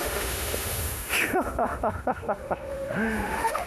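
A man laughing: a quick run of about seven short pitched pulses in the middle, over a low outdoor hiss. Near the end a faint steady whine comes in, from the RC boat's electric motor running at a distance.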